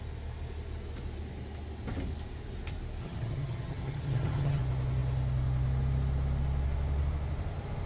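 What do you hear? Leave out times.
Straight-piped 7.6-litre inline-six diesel of a 2005 Hino 268 truck, heard from inside the cab while driving.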